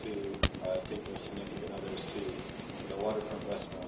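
A young man's voice speaking lines on stage, with one sharp click a little over half a second in.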